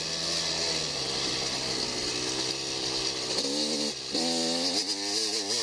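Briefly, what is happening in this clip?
Dirt bike engine being ridden hard, revving up and dropping back again and again as the rider accelerates, shifts and rolls off for the trail. A loud hiss of rushing wind over the goggle-mounted camera rises and falls with speed.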